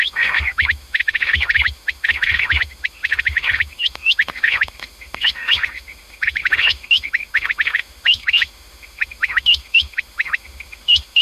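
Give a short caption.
Common quail calling: rapid, overlapping short chirping and rasping 'kerak' notes in quick clusters, with a steady low hum underneath. It is a lure recording played to draw quail in for trapping.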